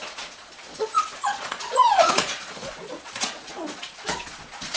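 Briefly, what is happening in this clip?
Six-week-old puppies nursing: short high whimpers and squeaks that bend up and down, over scrabbling, rustling and little clicks as they push in at their mother.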